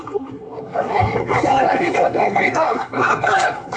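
Voices of actors speaking and calling out on stage, with one sharp crack a little over three and a half seconds in.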